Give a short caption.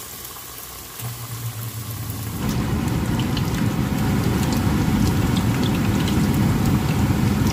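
Breaded chicken nuggets sizzling and crackling in hot oil in a frying pan.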